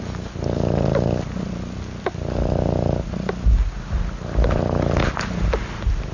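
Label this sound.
cat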